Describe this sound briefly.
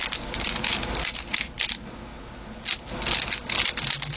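Layers of a plastic 3x3 speedcube, a Magic Friends cube, being turned by hand in quick bursts: rapid clicking and clacking of the plastic pieces, with short pauses between bursts.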